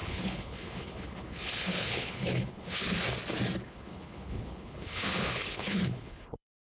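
Hands pressing and squishing a thick slime in a tray, with three louder squishing presses among softer ones. The sound cuts out to dead silence near the end.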